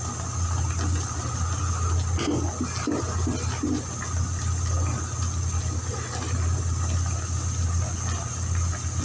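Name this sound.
food in pan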